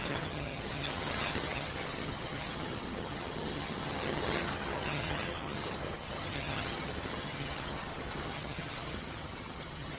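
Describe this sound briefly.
Whitewater rapids rushing and churning around a kayak.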